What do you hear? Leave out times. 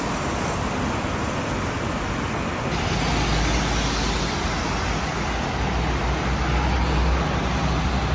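Busy city-street traffic, cars driving past one after another.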